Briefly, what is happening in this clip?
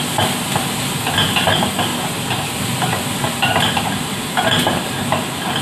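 Chopped onions and garlic sizzling in melted butter in a frying pan while a spatula stirs them, with repeated short scrapes and taps of the spatula against the pan.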